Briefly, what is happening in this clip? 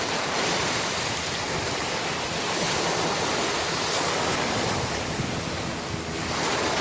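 Small sea waves breaking and washing up a sandy beach: a steady surf hiss that swells and eases with each wave, with three louder breakers along the way.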